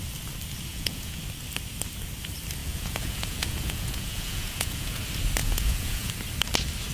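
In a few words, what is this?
wood fire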